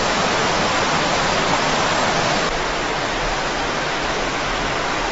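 Steady rushing of flowing mountain-stream water, its upper hiss dipping slightly about three seconds in.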